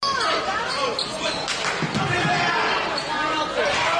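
Live basketball game sound in a school gym: a ball bouncing on the hardwood court amid crowd and players' voices. It starts a moment in, after a brief silence, and a single sharp knock stands out near the middle.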